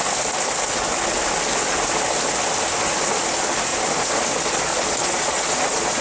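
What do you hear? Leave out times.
Steady rain falling on the leaves of garden trees and shrubs: an even, unbroken hiss of countless drops.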